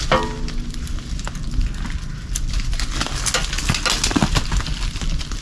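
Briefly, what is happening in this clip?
Pistachio nuts clicking and rustling as they are handled.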